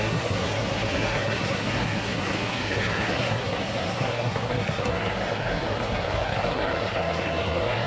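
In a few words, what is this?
freight train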